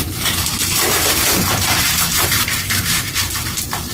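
Aluminium foil crinkling as it is folded and pressed around a section of hair, a run of faint, irregular crackles that thins out toward the end.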